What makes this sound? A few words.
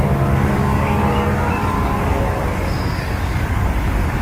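outdoor ambience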